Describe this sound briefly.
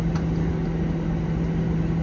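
Steady airliner cabin drone inside an Airbus A321 on the ground after landing, its engines at idle.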